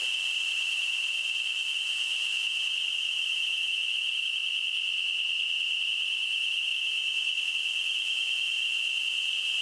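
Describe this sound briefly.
Security fog generators discharging with a continuous hiss, under a steady high-pitched alarm tone that holds one pitch throughout.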